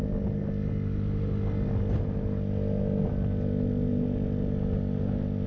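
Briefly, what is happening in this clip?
Small motorbike engine running at a steady speed on the move, with a few knocks along the way.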